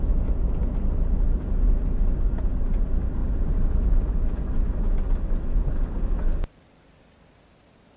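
Steady low rumble of a vehicle on the move, cutting off abruptly about two-thirds of the way through.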